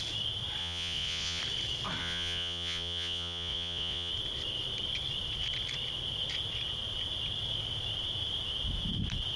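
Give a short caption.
A steady, high-pitched chorus of evening insects trilling without a break.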